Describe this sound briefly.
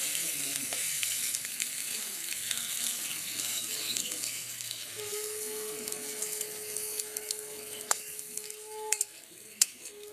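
Hot oil sizzling in a metal karai as fried taro stems are scraped out with a metal spatula, the sizzle gradually dying away.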